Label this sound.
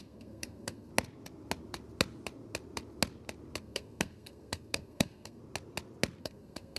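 airplane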